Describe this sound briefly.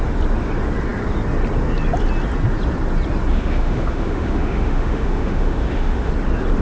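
Steady low outdoor background noise, with faint, scattered high chirps over it.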